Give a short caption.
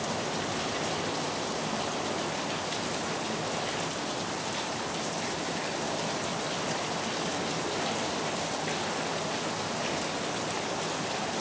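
Heavy thunderstorm rain pouring steadily onto a concrete patio and swimming pool.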